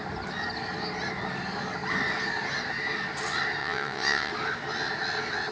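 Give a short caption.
A colony of black-headed gulls calling, with many short calls overlapping in a continuous chorus.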